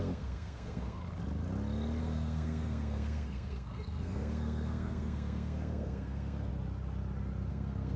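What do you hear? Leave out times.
Can-Am Renegade 1000 XMR ATV's V-twin engine running under load as the quad churns through deep lake water, its pitch rising and falling repeatedly with the throttle.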